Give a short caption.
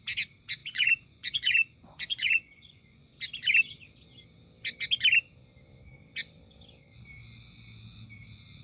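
Sooty-headed bulbuls (kutilang) calling in rapid, loud chattering runs.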